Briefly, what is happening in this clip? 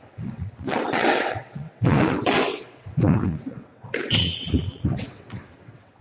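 Squash rally.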